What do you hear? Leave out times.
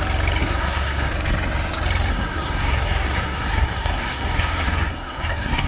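Massey Ferguson tractor's diesel engine running steadily at low speed while it pulls a pair of wooden hoes through the cotton rows.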